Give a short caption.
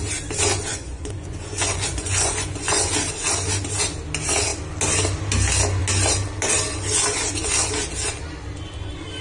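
Metal spatula stirring and scraping bubbling jaggery syrup around a metal kadai.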